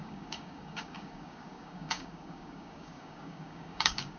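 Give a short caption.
Small plastic LEGO pieces clicking and tapping as they are picked up and fitted together: a scattering of sharp, irregular clicks.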